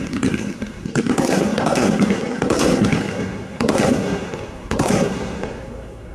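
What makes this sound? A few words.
firework cake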